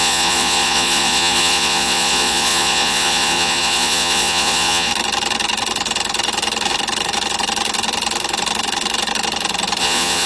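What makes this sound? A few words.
machine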